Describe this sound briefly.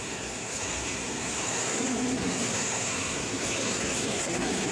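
Steady mechanical hum and hiss of packing machines running.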